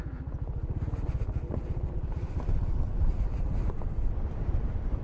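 Honda Pop 110i's single-cylinder four-stroke engine running at low speed, getting louder after about two seconds, with wind buffeting the microphone.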